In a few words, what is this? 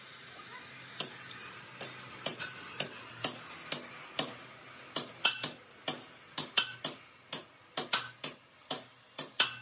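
hammer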